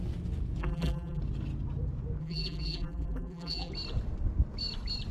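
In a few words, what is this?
bird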